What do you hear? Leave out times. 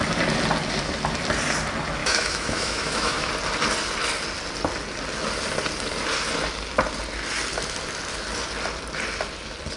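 Thick gochujang tteokbokki sauce bubbling and sizzling as it simmers in the pan with rice cakes, noodles and eggs, boiling down until it turns sticky.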